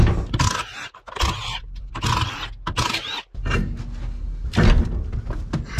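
Irregular clunks, knocks and scraping as a trailer's wheel and tire is worked off its hub and handled.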